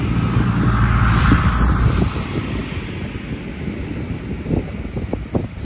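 Wind buffeting the microphone over surf breaking on the shore, swelling loudest about a second or two in and easing after, with a few short crackles near the end.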